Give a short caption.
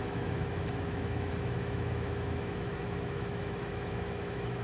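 A steady mechanical hum with one constant tone, with a few faint clicks from chewing.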